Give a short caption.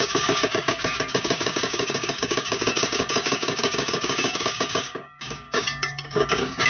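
Metal slide gate of a concrete-pipe badger trap rattled hard by hand.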